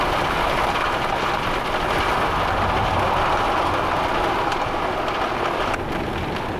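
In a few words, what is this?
rain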